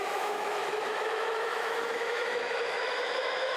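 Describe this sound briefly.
Electric commuter train accelerating out of the station: its traction motor whine climbs steadily in pitch over the steady noise of the cars running past on the rails.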